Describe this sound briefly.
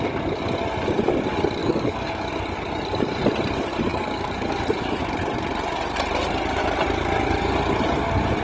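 Tractor's diesel engine working steadily under load while pulling a mouldboard plough through dry, hard soil.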